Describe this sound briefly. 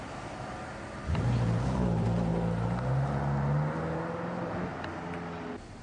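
2011 BMW M5 saloons with their 4.4-litre V8s pulling away and accelerating past one after another.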